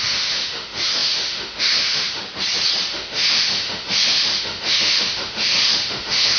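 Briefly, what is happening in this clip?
Steam locomotive approaching under power.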